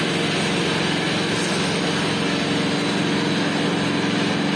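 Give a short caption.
Wastewater treatment plant machinery running steadily: a constant hum from electric pump motors over a broad rushing noise of air bubbling through the aeration tanks.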